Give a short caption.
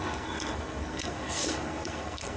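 Close-miked eating sounds.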